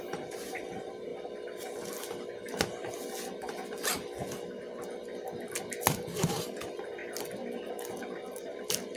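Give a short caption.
Clear plastic shrink wrap being torn and peeled off a cardboard puzzle box.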